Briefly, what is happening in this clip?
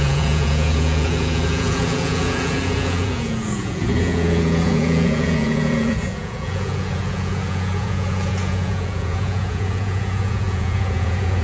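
Caterpillar 3306E inline-six diesel in a 1999 Ford Sterling truck, pulling under load. Its pitch climbs and falls back several times, with steadier stretches between, as it works through the gears of its 8LL transmission.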